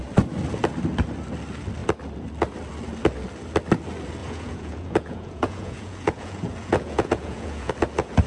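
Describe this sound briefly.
Fireworks shells bursting overhead.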